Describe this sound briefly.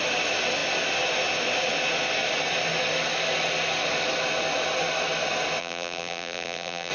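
Hot air rework gun of a YAOGONG 8878D soldering station blowing steadily over a chip being desoldered: an even fan-driven hiss with a faint steady hum.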